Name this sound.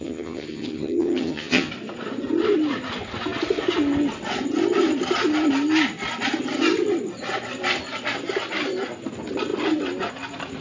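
pigeon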